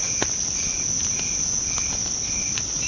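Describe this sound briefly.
Wood campfire crackling, with a few sharp pops, over a steady high insect drone and a cricket chirping at an even pace.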